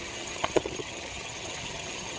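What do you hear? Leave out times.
Bacon strips frying in a nonstick skillet on an electric coil burner: a steady sizzle with scattered sharp pops and crackles of spitting fat.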